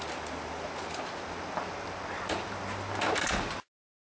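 An entrance door of a block of flats being opened and shut: a sharp click about two and a half seconds in, then a louder clatter of knocks as it closes near the end, over a faint steady hum. The sound cuts off suddenly just before the end.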